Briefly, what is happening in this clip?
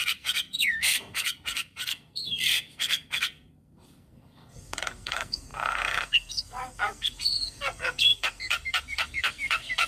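Javan myna singing in three long bouts of rapid, harsh clicking notes mixed with squawks and short whistled glides, with brief pauses between bouts.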